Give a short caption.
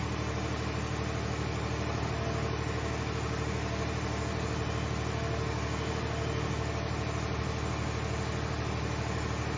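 Hydraulic machinery of a car shell baler and its grapple loader running with a steady hum.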